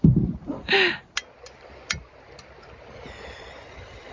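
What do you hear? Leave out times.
Portable gas camping stove being lit.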